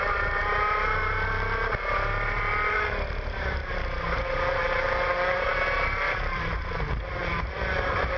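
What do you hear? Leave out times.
Shifter kart's two-stroke engine at race pace, its pitch climbing again and again as it accelerates through the gears and dropping sharply at each shift or lift off the throttle, with a steady low rush underneath.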